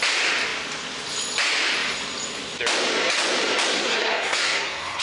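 Gunfire from other lanes of an indoor shooting range: a few loud shots, about one every second and a half, each with a long echoing tail.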